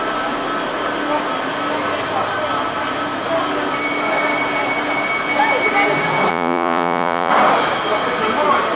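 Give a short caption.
London Underground tube train standing at the platform while its doors close, against the steady din of the station.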